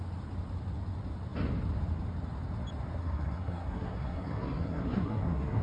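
Steady low outdoor rumble, with a light knock about one and a half seconds in.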